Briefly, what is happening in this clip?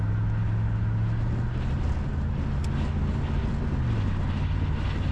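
Inside a moving Chevrolet Camaro Z28: a steady low engine drone with road noise.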